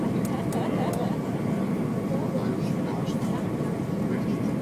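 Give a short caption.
Steady cabin noise inside an Airbus A320 on descent: the roar of airflow and engines, with a faint steady tone above it. Passengers' voices murmur in the background.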